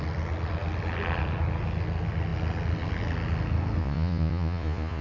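Westland Lynx AH7 helicopter in flight: a steady, rapid rotor beat over the sound of its twin Rolls-Royce Gem turboshaft engines.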